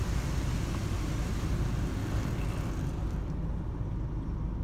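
Automatic car wash spraying water onto the car's windshield and body, a dense hiss heard from inside the cabin. The spray cuts off about three seconds in, leaving a steady low rumble.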